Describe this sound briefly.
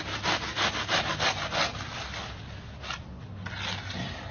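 Grooved diamond-design concrete hand float rubbing hard over a concrete surface: a gritty scraping in repeated back-and-forth strokes with a few brief pauses. This is heavy rubbing to repair a rough patch of the slab's finish.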